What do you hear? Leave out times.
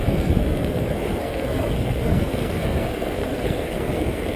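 Sea water washing against shoreline rocks.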